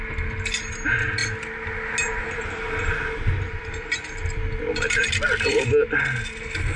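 Steel tow chain and hooks clinking and jangling as they are handled, as a scatter of short metallic clicks over a steady low hum.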